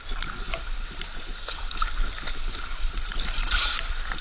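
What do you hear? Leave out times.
Kayak paddle strokes dipping and splashing in flat lake water, with small splashes and water moving along the hull over a low rumble of wind on the microphone. A faint steady high tone runs underneath.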